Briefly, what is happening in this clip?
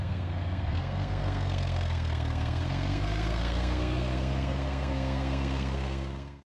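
Engine of a small tracked crawler carrier running as it drives over a field bank and harvested rice field, its pitch rising and falling with the load.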